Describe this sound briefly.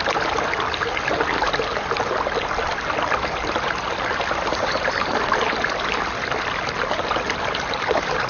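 Small stream of water running over stones, a steady babbling trickle with many tiny splashes and no pauses.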